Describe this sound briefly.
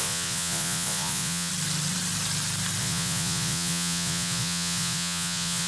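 Meat and chopped garlic sizzling in a steel wok while a metal spatula stirs, scraping and clinking against the pan.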